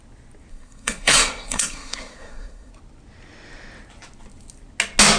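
Hand-operated staple gun firing twice, about four seconds apart, driving staples through burlap into a wooden shelf frame. Each shot is a sharp metallic snap followed by a lighter click, with faint fabric rustling between.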